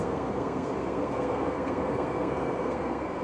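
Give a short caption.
Steady cabin noise of an Airbus A319 in flight, heard from a window seat: jet engine and airflow noise holding an even level.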